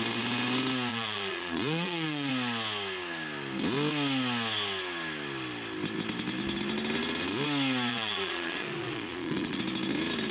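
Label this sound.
dirt bike engine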